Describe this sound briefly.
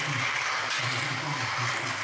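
Electric slot cars running on a Carrera track, their small motors buzzing with a pitch that rises and falls as they speed up and slow down.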